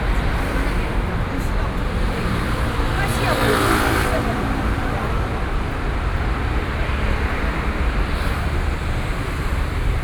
Sec., Jianguo N. Rd., Zhongshan Dist. - on the Road
Environmental sounds, Walking on the road, Motorcycle sound, Traffic Sound, Binaural recordings, Zoom H4n+ Soundman OKM II